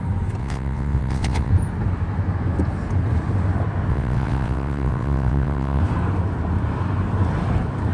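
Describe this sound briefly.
Steady road and engine rumble of a car in motion, heard from inside the cabin, with a few brief clicks.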